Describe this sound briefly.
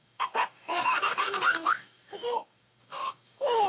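Babies laughing in short, high-pitched bursts with squeals and babbling.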